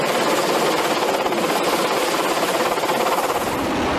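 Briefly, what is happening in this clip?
Helicopter flying overhead, its rotor giving a fast, even chop over a steady rushing noise.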